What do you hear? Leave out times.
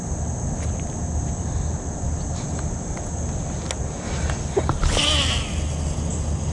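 Steady high insect drone over a low rumble.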